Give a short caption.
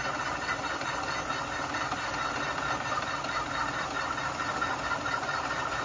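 Indexable-insert face mill cutting 3/8-inch steel angle on a hand-fed milling machine, taking the mill scale off.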